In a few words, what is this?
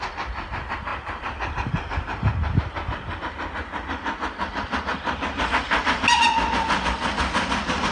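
steam train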